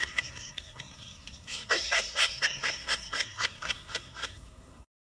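Monkey squealing in play as it wrestles with a cat: a quick run of very high-pitched squeaks, about four or five a second, with a short burst at first and a longer run about one and a half seconds in. The sound cuts off suddenly near the end.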